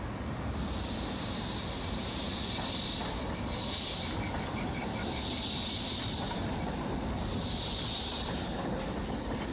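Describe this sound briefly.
A tram running on street track, with the low rumble of the car over the rails.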